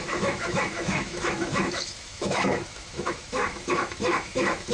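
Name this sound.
spoon and sieve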